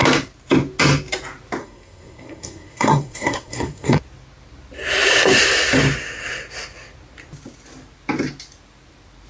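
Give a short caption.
Handling noise around a plastic toy sewing machine.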